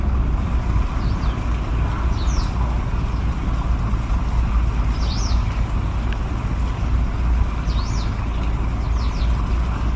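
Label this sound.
birds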